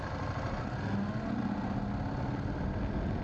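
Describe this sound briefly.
KTM V-twin motorcycle engine pulling steadily while riding, with wind and road noise on the fork-mounted camera.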